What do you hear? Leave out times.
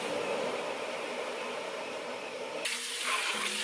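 Garden hose spray nozzle spraying water over hot coals, with a steady hiss of spray and steam as the coals are put out.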